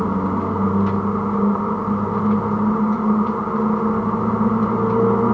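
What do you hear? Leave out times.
Mini Cooper S (R53) four-cylinder engine driven hard, heard from inside the cabin.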